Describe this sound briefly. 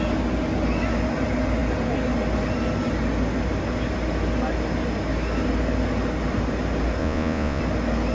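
The Twin Otter's two Pratt & Whitney Canada PT6A turboprop engines and propellers running at low taxi power, a steady drone heard from inside the small cabin.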